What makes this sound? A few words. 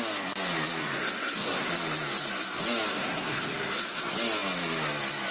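dirt bike engine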